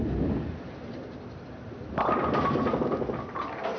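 Bowling ball dropping onto the lane at release with a thud and rolling down the wood, then crashing into the pins about two seconds in for a strike. The crash is followed by a clatter of pins.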